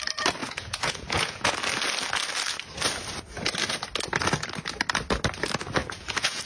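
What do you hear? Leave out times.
Plastic packaging crinkling and crackling as bags are handled and pushed into place, with dense small clicks and rustles.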